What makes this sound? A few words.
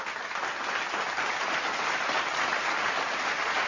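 applause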